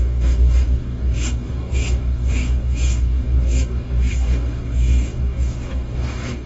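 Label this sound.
pen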